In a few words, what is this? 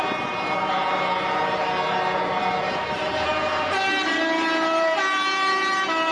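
air horn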